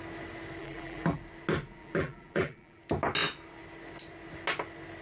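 Wooden mallet tapping a metal alphabet letter stamp into dampened leather: a run of about seven sharp taps, the last few in quick succession, then two lighter knocks.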